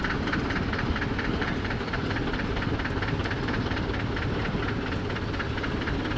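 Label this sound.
rail tractor engine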